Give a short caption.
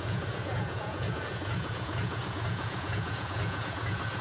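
Freshly rebuilt Mitsubishi Fuso D16 straight-six diesel engine idling steadily on a test stand after its rebuild.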